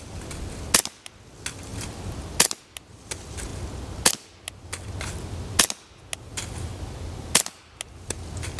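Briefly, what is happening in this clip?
Beretta M9A3 9mm pistol firing subsonic 147-grain ammunition through a Griffin Armament Revolution 9 suppressor.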